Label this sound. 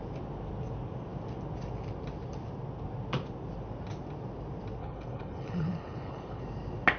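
trading cards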